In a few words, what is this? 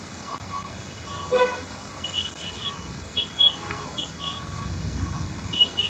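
beeps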